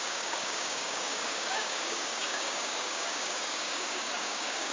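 Shallow river rapids rushing over rocks: a loud, steady, even wash of white water.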